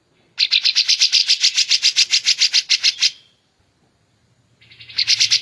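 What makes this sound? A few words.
bulbul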